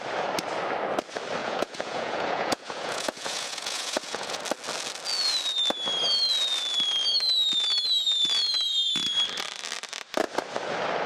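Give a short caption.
Fireworks display: a dense run of bangs and crackling.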